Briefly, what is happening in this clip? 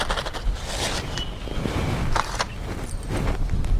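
A plastic seed packet crinkling and rustling as it is handled.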